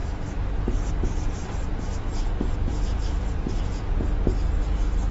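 Marker pen writing on a whiteboard: a quick run of short, quiet strokes as the letters are written.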